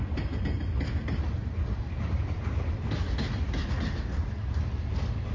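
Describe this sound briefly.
A freight train's tank cars and covered hopper cars rolling past with a steady rumble.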